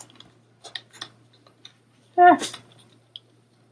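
Paper sticker being peeled from its backing and handled, a few light crinkles and clicks of paper. About two and a half seconds in comes a short voiced sound falling in pitch, the loudest thing.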